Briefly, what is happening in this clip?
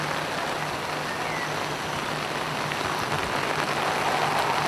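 Steady rain falling.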